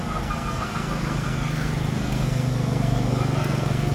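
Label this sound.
engine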